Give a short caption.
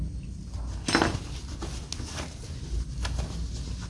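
A few scattered light clicks and taps over a low steady background.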